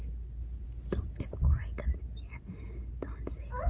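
Children whispering, with short clicks and rustles and one soft thump a little under two seconds in.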